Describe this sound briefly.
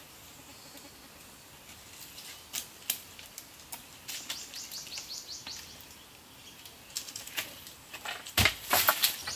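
A machete chopping wood.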